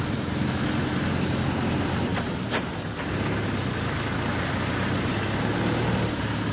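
Diesel farm machinery running steadily with an even engine drone, and a short click about two and a half seconds in.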